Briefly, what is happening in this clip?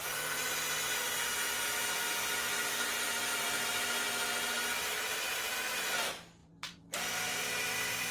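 Wesco WS2502K2 12V cordless drill/driver, with a four-pole brushed (carbon-brush) motor, driving a wood screw into a board without a pilot hole in low gear (speed 1). It gives a short burst.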